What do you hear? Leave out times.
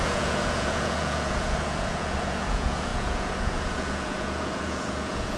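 KTM passenger train pulling out and running past along the platform.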